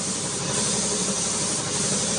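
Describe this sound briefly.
Compressed air hissing steadily over a constant, even motor hum.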